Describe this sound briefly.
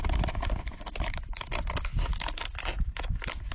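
Crinkling of a foil food pouch and the dry food inside pouring and rattling into a camping pot, a dense crackling of many small clicks.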